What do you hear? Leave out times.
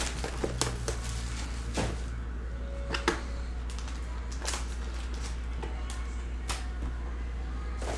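Shrink-wrapped Panini Playbook trading-card boxes being handled and ripped open by hand: irregular crinkles, taps and tearing of plastic wrap and cardboard, over a steady low hum.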